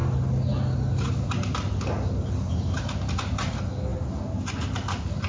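Irregular soft clicks and scrapes of a peeler's tip gouging the seeds out of a peeled pointed gourd, over a steady low hum.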